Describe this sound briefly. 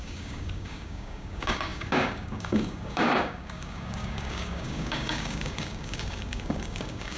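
Wooden shipping crate being opened with a claw hammer and screwdriver: irregular knocks and creaks of the wooden slats, mixed with crinkling of plastic wrap.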